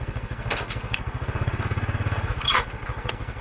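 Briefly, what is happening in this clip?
A small engine running with a rapid, even pulse.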